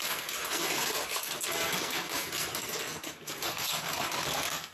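Plastic snack bag of honey butter popcorn crinkling and crackling in the hands as it is opened, in irregular rustling bursts that die away near the end.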